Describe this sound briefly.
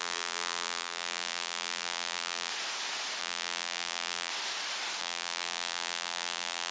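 Mountain stream water cascading over boulders and small waterfalls, a loud, steady rush of falling water.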